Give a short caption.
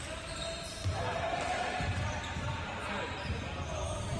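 Basketball being bounced on a hardwood court in a large echoing hall, with repeated thuds and indistinct players' voices.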